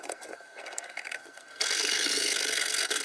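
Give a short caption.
Hand rasp scraping along the edge of a cypress board in quick back-and-forth strokes.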